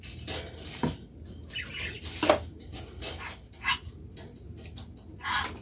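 A metal spoon scraping and knocking inside a tin can as thick condensed soup is emptied out, with a few short sharp clicks among the scrapes.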